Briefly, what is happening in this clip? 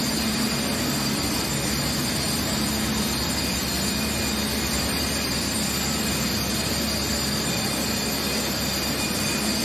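Walk-behind concrete floor grinder and its dust-extraction vacuum running steadily, grinding an old peeling epoxy coating off a garage slab: a steady high whine over grinding noise.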